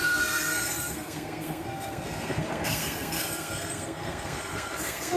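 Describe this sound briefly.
Freight train of open coal wagons hauled by twin WAG-7 electric locomotives rolling past with a steady rumble and clatter of wheels on the rails.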